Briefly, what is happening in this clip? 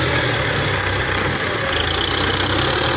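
Belarus 510 tractor's diesel engine running steadily while it works a front-end loader, scooping and lifting dung.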